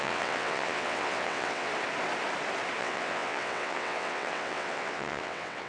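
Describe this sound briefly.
A concert-hall audience applauding steadily.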